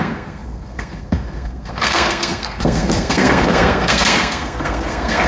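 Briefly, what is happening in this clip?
Knocks and a long scraping as a large drain pan is dragged and set in place under the car.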